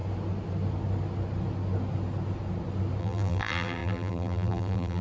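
A steady low hum, with one short, bright clink just before three and a half seconds in.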